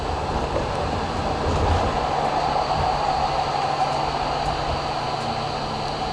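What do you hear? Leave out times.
Electric tram slowing to a stop.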